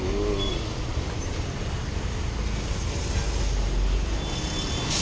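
Rush-hour city traffic heard from a bicycle threading between stopped cars: a loud, steady low rumble of engines with wind on the microphone. A short hiss comes near the end.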